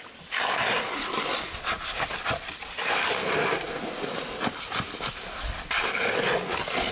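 A hoe and a shovel scraping and churning through a pile of concrete mix on the ground, a continuous gritty scraping made of many short irregular strokes. It starts abruptly about half a second in.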